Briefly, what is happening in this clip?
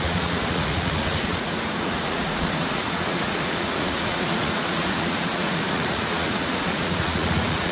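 Steady rush of a river flowing over rocks.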